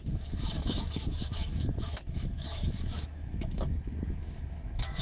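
Ladle scraping and stirring gram flour as it roasts in ghee in an iron kadai, in irregular strokes over a steady low rumble.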